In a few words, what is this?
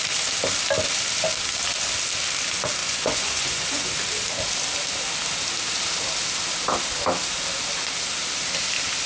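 frying onions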